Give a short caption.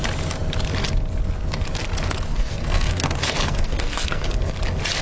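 Thin plastic carrier bag crinkling and rustling as a used diesel filter sock is handled and worked into it, in irregular crackly bursts. A low steady rumble runs underneath.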